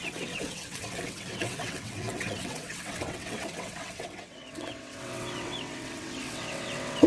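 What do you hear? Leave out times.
Hen clucking amid repeated short, high, falling chirps, over a steady low hum.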